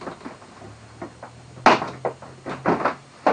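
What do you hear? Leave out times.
Scattered knocks and clunks of plastic body parts being handled as an ATV's seat and side panel are taken off.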